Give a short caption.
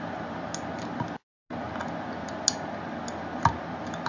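Fenugreek seeds being poured into a blender cup over aloe vera pieces, a few sharp clicks as seeds land.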